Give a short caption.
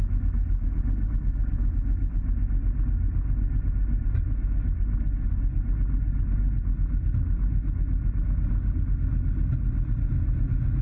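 Light aircraft's piston engine and propeller running steadily at low taxi power, heard from inside the cockpit while the plane taxis.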